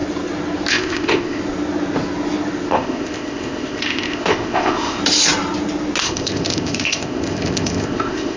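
Glass and plastic medicine bottles set down on a wooden desk shelf, making a handful of separate light knocks, then crinkling and popping as a tablet is pressed out of a foil blister pack. A steady low hum runs underneath.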